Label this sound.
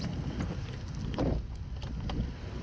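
car door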